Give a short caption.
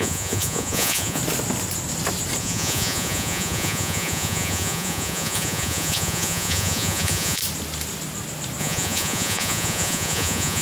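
Sparse sharp knocks and snaps of wood.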